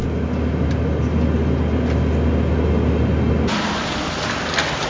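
Steady low drone of an airliner cabin in flight. About four seconds in it cuts suddenly to quieter outdoor street noise, an even hiss beside a parked car.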